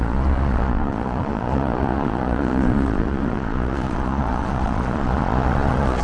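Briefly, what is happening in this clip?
Street traffic: steady city-road noise of cars and vans driving past, with a low rumble.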